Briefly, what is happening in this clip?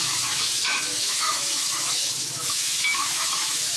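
Food sizzling as it fries in oil in a metal wok, with a metal spatula repeatedly scraping and clinking against the pan as it is stirred.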